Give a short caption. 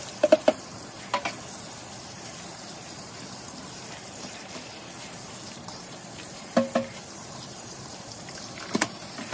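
Aluminium mesh range-hood grease filters scrubbed with a sponge in a stainless steel sink of soapy water: a steady wet hiss of scrubbing and water, broken by scattered sharp knocks of the metal filters against the sink.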